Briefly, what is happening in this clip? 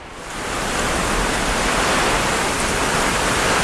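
Tropical rain falling on water and on a moored yacht, a steady hiss.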